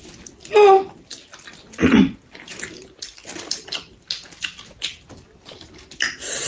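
Close-up chewing of saucy chicken wings: wet mouth clicks and lip smacks, with two louder short mouth sounds about a second and two seconds in, and a brief hiss near the end.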